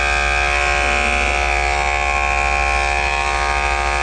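Electric pet grooming clippers fitted with a #40 blade, running with a steady, unchanging hum as they clip close against the skin through matted fur.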